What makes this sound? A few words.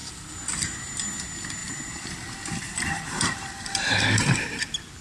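clicks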